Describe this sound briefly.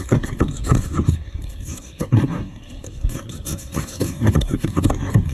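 Chef's knife cutting a seared T-bone steak off the bone and slicing it on a wooden cutting board: a run of short, irregular cutting and tapping sounds.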